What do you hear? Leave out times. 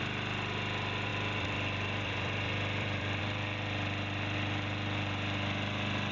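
Troy-Bilt push mower's Briggs & Stratton 675 Series 190cc engine running steadily at an even, unchanging speed.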